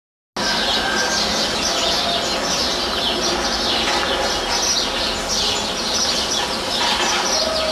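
After a brief silence, a flock of small birds chirping busily, many short falling chirps overlapping, over a steady background of outdoor noise.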